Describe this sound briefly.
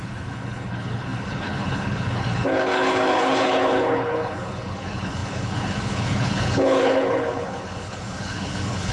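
A freight train rumbles along.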